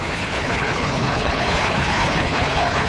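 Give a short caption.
Empty freight cars rolling past at speed: a steady loud rattle and rumble of steel wheels on the rails, with a faint squeal of wheels now and then.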